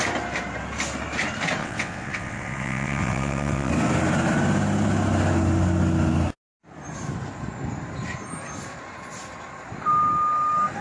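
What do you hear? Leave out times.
Automated side-loader garbage truck running, its arm lifting and tipping a yard-waste cart with repeated clanks and knocks, and the engine rising under load as the arm works. After a cut.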